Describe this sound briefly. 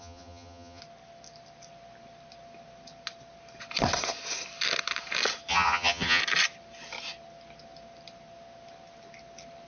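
Kittens scuffling on fabric bedding in a nest box.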